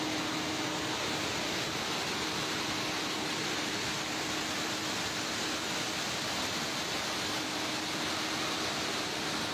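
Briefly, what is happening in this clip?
Water rushing at high speed down a dam's spillway chutes and crashing into spray below: a loud, steady, unbroken noise of fast-flowing water.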